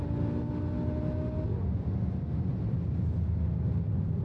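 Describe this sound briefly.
Five-cylinder turbo engine of a tuned VW Golf 7 R, over 700 PS, heard from inside the cabin at full throttle, its note rising through the gears.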